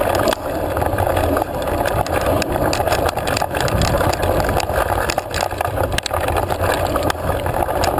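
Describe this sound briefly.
Mountain bike riding down a dry, dusty dirt singletrack: a steady rumble of tyres and rushing air, broken by frequent clicks and rattles of the bike jolting over bumps.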